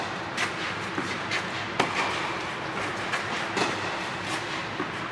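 Tennis rally: rackets hitting the ball back and forth and the ball bouncing on a clay court, a sharp pop every second or so, inside an air-supported dome. A steady background hum runs underneath.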